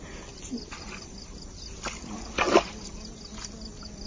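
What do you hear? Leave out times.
Insects in a wet field: a steady high-pitched drone.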